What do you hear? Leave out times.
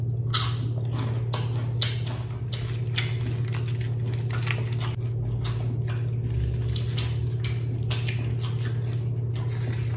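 Close-up crunching and chewing of crispy fried chicken skin and bagnet (deep-fried pork belly), many short crisp crunches, over a steady low hum.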